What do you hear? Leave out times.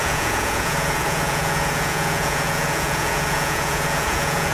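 Aprilia Tuono V4 Factory's 1,077 cc V4 engine idling steadily, its low note shifting slightly now and then.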